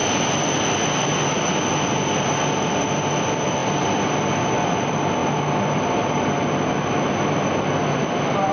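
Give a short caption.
E5 series Shinkansen high-speed train pulling in along a station platform: a steady, loud rush of running noise with a constant high whine over it.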